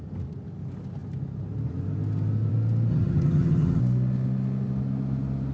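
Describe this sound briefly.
Car driving with a steady low road drone.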